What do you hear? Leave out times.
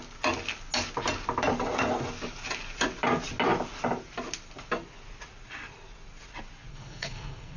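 A metal spatula clinks, taps and scrapes against an iron tawa as a paratha is pressed and turned.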